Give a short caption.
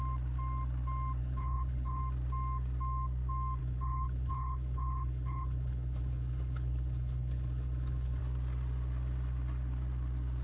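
Cat 303E mini excavator's travel alarm beeping repeatedly while the machine tracks along a gravel drive, over the steady running of its diesel engine.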